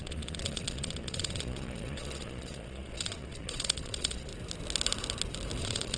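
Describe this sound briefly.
Nissan GU Patrol with its TB45 4.5-litre straight-six petrol engine driving along a dirt forest track. Engine, tyre and wind rumble come through an outside-mounted camera microphone.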